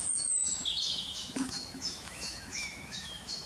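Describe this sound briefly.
Woodland songbirds singing.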